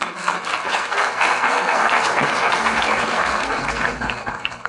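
Audience applauding: many hands clapping together, starting at once and dying away near the end.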